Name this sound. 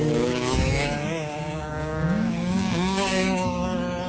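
scooter engine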